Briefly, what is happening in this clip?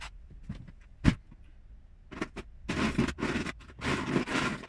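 Loose plastic LEGO bricks clattering and rattling as a hand rakes through them in a plastic storage tub.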